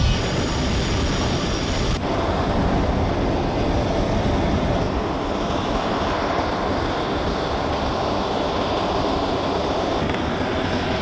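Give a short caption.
Steady running of a C-17 Globemaster III's four turbofan jet engines.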